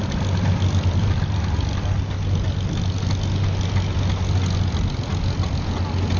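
Vintage farm tractor engine running throttled down, a steady low drone, with the tractor creeping along in low gear.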